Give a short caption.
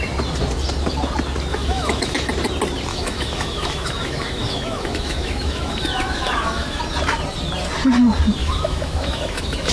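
Scattered short chirping animal calls.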